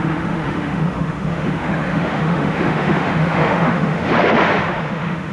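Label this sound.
water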